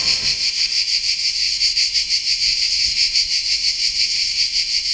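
Insect chorus: a loud, steady high-pitched shrill with a fast, even pulse.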